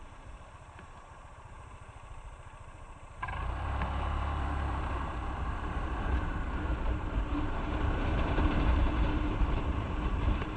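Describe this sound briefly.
Motor scooter engine running as it is ridden slowly.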